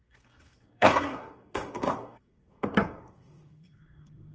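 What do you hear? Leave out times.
Cutlery and wooden-handled kitchen utensils being set into a plastic drawer organiser: about five separate knocks and clatters.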